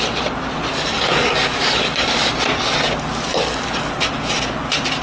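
Hands pushing a fine 9-micron sanding belt onto an expandable rubber drum: irregular rubbing and scraping with several sharp taps and clicks.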